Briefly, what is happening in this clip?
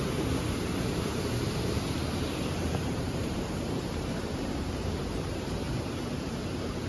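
Steady rush of a fast river flowing over a rocky bed, a continuous noise of rushing water.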